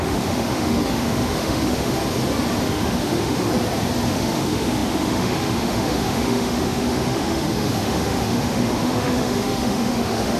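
Steady, loud rumbling din of amusement rides running in a large indoor hall, with no distinct events standing out.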